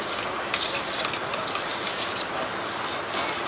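Hand mixing and squeezing a mash of boiled potato, egg and spices in a steel bowl: faint, irregular soft squishes and light scrapes.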